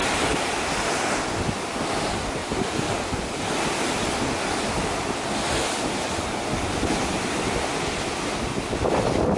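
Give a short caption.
Rough sea rushing and churning into whitewater alongside a cruise ship, with wind buffeting the microphone.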